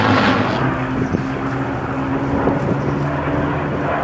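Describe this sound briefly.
The piston engines of a formation of four Supermarine Spitfires (Rolls-Royce Merlins) droning overhead.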